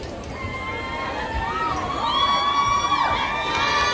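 Audience cheering and shouting, many high voices overlapping and growing louder after the first second.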